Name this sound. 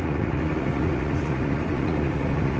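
excavator engine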